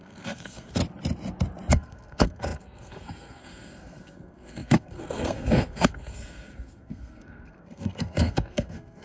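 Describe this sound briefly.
Kitchen knife slitting packing tape along the seams of a cardboard box, in irregular bursts of scraping strokes with sharp clicks as the box is handled.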